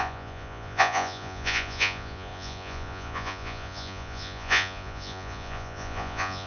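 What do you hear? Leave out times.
Steel spoon clinking and scraping against a kadhai while butter melts in hot oil.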